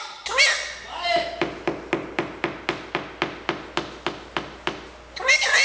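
Galah cockatoo in a tantrum, flapping while it clings to the wall: a couple of short cries, then a fast, even run of knocks, about five a second for roughly three seconds, as its wings beat against the cardboard boxes and the wall.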